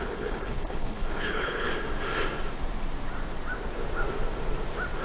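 A man breathing hard through his mouth close to the microphone, with two louder breaths about a second in and near the end.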